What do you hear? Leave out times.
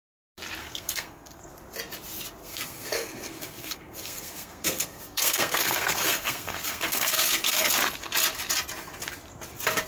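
Sheet-metal wall thimble clattering and scraping against brick as it is worked into a hole cut through the wall, a dense run of clicks and rattles.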